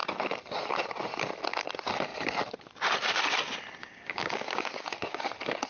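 Freeze-dried meal pouch crinkling and rustling in the hands as it is turned over and lifted, in irregular crackles with a denser burst of crinkling about three seconds in.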